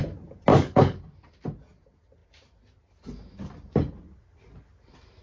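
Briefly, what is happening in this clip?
Knocks and thunks of wooden parts as a wooden side table is taken apart and its frame lifted off.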